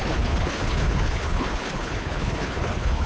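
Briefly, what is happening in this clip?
Rushing, choppy river water splashing around an inflatable raft, with heavy wind buffeting on the camera microphone. The sound is a steady, dense rush with a deep rumble.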